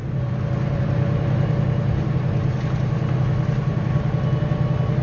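Semi truck's diesel engine and road noise droning steadily inside the cab while driving.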